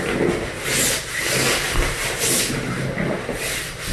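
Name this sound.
air pad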